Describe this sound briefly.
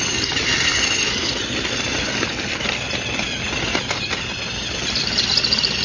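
Motorized toy train running.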